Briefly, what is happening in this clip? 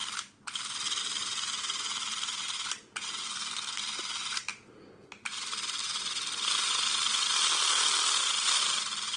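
Clicks, taps and rattles of hands handling a Super 8 film cartridge, batteries and a Braun Nizo 156 XL camera body.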